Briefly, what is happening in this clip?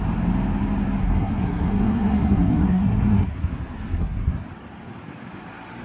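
A motor vehicle running.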